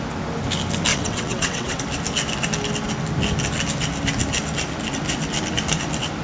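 Pepper mill grinding peppercorns over the pot: a fast run of crisp, crunching clicks that starts about half a second in and stops near the end.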